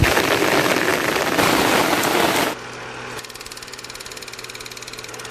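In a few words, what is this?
wind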